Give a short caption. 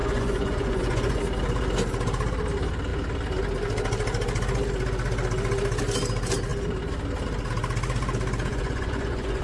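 Diesel engines of a backhoe loader and farm tractors running steadily at work, with a constant engine drone.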